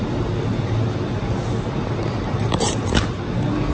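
Steady low background hum, with two or three short clicks about three seconds in.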